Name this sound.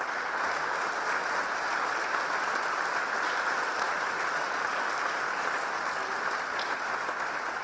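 applause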